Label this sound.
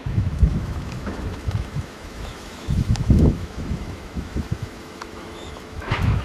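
wind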